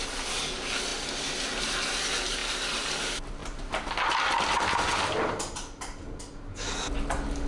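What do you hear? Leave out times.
Water spraying from a hose sprayer with a shampoo chamber into a large dog's thick, wet, sudsy coat, splashing and running off into the bathing tub.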